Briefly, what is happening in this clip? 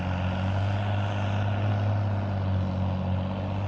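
Heavy diesel logging machine engine running steadily under load. Its pitch sags and recovers a few times as it lugs.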